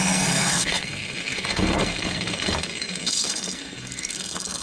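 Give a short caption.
Electric core drill with a 65 mm core bit cutting into a wall, started without a pilot drill: a steady motor whine that sags in pitch as the bit bites.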